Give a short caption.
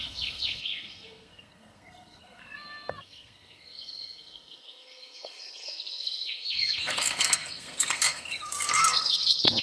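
Cattle mooing.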